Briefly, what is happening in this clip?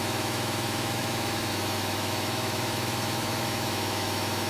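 1995 Haas VF-3 CNC vertical mill running, its endmill cutting pockets in an aluminium block: a steady hum with several held tones over a hiss, unchanging.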